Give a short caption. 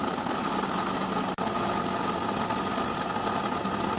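CNC milling machine's end mill cutting a pocket in a metal plate: the spindle motor and the cutting run steadily with a held hum and whine.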